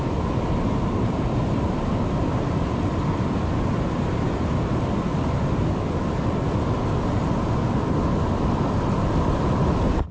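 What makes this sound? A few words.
river rapids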